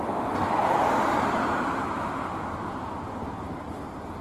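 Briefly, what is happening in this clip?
A vehicle passing close by.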